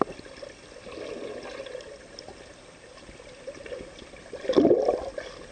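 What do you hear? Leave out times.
Pool water moving around a camera held just under the surface.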